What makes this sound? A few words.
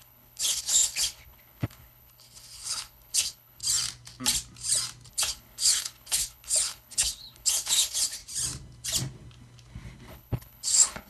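servo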